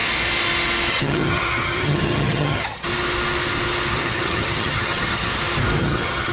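Cordless drill running at speed with a small bit, boring pilot holes through the steel truck bed and the frame beneath it. Two drilling runs with a short break about three seconds in; the drill stops near the end.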